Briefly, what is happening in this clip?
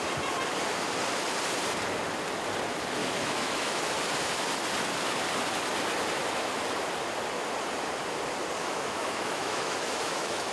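Artificial surf waves in a wave pool, a steady rush of churning white water that swells and eases slowly.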